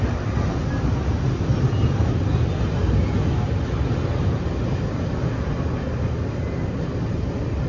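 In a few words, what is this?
train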